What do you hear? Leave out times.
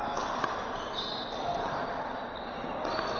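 Pickleball paddles hitting a plastic ball during a rally: several sharp pocks at irregular intervals, ringing in a large echoing gym over a steady din of indistinct chatter.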